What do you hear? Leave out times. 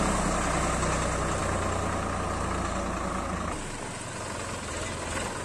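Diesel tractor engine running steadily.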